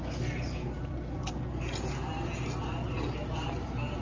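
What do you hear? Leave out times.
Chewing and crunching tortilla-chip nachos close to the microphone, with small wet mouth clicks, over a steady low hum.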